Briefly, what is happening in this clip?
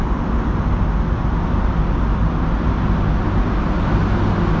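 Steady rumble of city road traffic.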